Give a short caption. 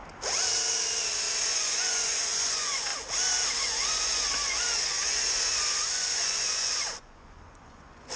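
Chainsaw run at full throttle in about six long bursts, its pitch wavering under the load of cutting, dropping back to a lower, quieter running in short gaps between cuts.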